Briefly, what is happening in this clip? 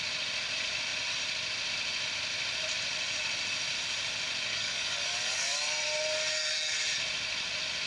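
Steady faint hiss of outdoor background noise.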